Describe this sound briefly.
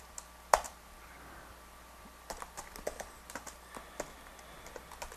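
Typing on a computer keyboard: irregular key clicks in short runs.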